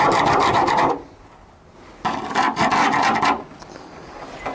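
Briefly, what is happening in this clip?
A flat steel scraper blade scraping rust and old coating off a rusty steel door panel. The scraping runs in long steady spells.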